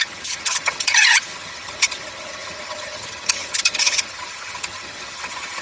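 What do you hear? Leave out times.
A toothbrush scrubbing a small slide switch wet with carburetor cleaner.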